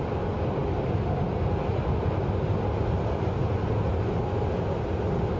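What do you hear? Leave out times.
Osaka Municipal Subway Midosuji Line 21 series train running, heard from inside the car.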